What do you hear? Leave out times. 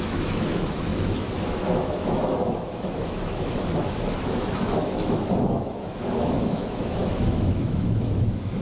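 Thunderstorm: steady rain falling with thunder rumbling underneath, the rumble swelling a couple of times.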